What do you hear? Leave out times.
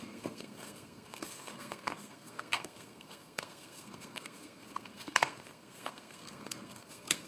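Stack of Topps Force Attax trading cards handled in the hands and fanned out: faint rustling of card stock with scattered soft clicks and flicks of card edges, a couple of them sharper.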